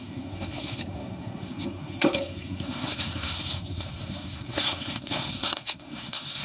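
Plastic bags and rubbish rustling as hands rummage through a litter pile, with a short ringing metallic clink about two seconds in.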